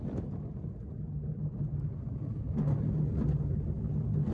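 Steel roller coaster train running through banked turns: a steady rumble of the wheels on the track, mixed with wind buffeting the on-board microphone, swelling briefly a couple of times.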